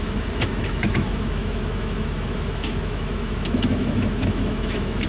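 Honeybees buzzing as a steady low hum around the open hive stacks, with scattered short, light ticks and clicks.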